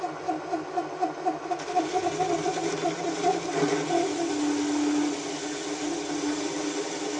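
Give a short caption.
Small benchtop metal lathe running with its three-jaw chuck spinning, the motor and gearing whirring.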